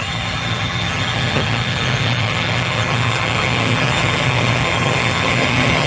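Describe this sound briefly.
TEVO Tornado 3D printer running a print.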